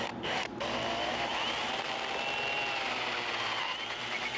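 Cordless drill with a 1/8 inch bit and drill stop slowly drilling a pilot hole through factory seam sealant into the roof sheet metal. It starts with a couple of short bursts, then runs as a steady whine that wavers a little in pitch as the bit cuts.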